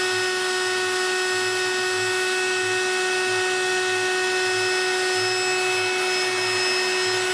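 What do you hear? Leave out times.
Stepper motors of a CNC flat coil winder whining steadily as it lays extremely fine wire into a spiral coil, with a low regular pulsing underneath.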